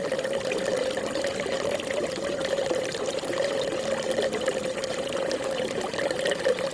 대한민국 서울특별시 서초구 서초동 141-5 - Daesung Buddhist Temple
Daesung Buddhist Temple, a fountain.
대성사, 약수터